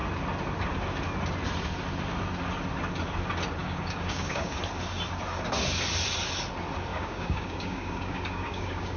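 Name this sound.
packing machine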